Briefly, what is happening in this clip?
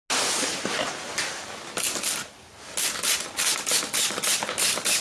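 Hand trigger spray bottle spritzing, misting the ceramic fiber wool lining of a forge.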